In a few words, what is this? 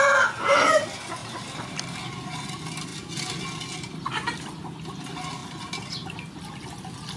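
rooster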